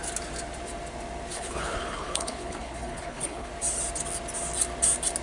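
Light scratching and a few sharp clicks of hand tools working a component loose from a circuit board, with a quick run of scratches near the end. A faint steady hum runs underneath.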